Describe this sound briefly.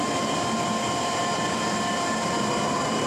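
A 124-inch Bullard Dyn-Au-Tape CNC vertical turret lathe running under power with its table turning: a steady machine hum with several steady whining tones.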